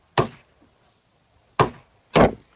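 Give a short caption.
Wooden mallet pounding raw beef slices on a wooden cutting board, flattening the meat.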